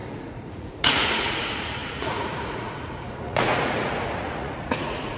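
Badminton racket strings striking a shuttlecock during a rally, sharp hits that echo in a large hall: two loud ones about a second and a half and three and a half seconds in, then lighter knocks near the end.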